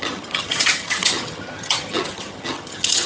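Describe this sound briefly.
Close-miked chewing and wet mouth sounds of a person eating rice and curry by hand: a steady run of small clicks and lip smacks.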